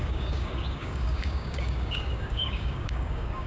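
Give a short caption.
Outdoor ambience: a steady low rumble under scattered short, high bird chirps and a few sharp clicks.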